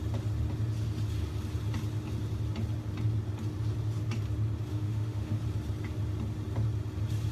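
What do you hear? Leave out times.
Napa cabbage and sliced pork sizzling in a hot wok while a wooden spatula stirs and tosses them, with light scrapes and clicks against the pan.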